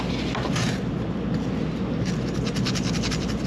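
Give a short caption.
Hand scrubbing and scraping on a rusty 1976 Yamaha RD400 front brake caliper to clean off rust and grime.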